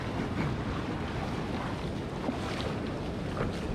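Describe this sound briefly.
Shallow ocean surf washing and foaming around the shore, with wind buffeting the microphone.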